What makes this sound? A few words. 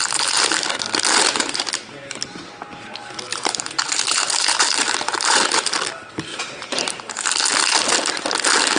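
foil wrapper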